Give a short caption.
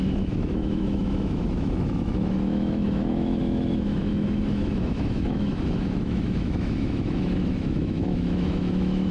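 KTM 790 Adventure R's parallel-twin engine running at steady mid revs while riding.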